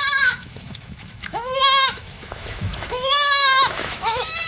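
Mini-Nubian goats bleating: four wavering bleats about half a second each, the last one fainter.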